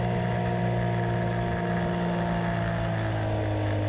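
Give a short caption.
Outboard motor driving a small aluminium boat at speed, with wind and water rushing past.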